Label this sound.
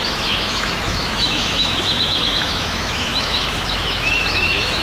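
birds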